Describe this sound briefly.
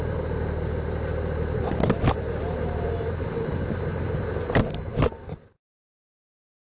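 Inflatable boat's engine running steadily with a low hum, broken a few times by sharp, loud knocks.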